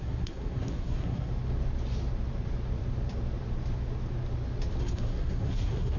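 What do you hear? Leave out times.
Interior sound of a KMB double-decker bus on the move: a steady low drone from the diesel engine and drivetrain.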